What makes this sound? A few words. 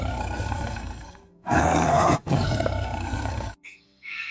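tiger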